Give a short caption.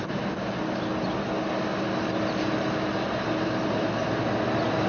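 Diesel freight locomotive hauling a train of oil tank wagons approaches and passes.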